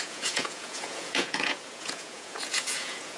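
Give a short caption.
Fingers rubbing and handling a piece of paper, with soft rubbing noise and a few sharp clicks or taps scattered through it.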